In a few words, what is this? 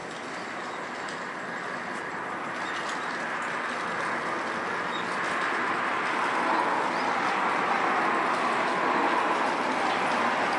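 vehicle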